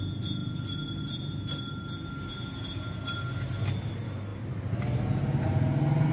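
A motor vehicle's engine running with a steady low rumble, growing louder about four and a half seconds in.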